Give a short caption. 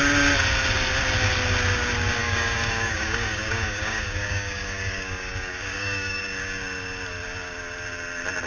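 Engine of an off-road race vehicle running hard, its pitch rising and falling with the throttle.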